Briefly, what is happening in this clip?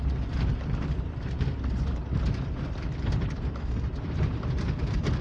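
Car cabin noise while driving on a rough rural road.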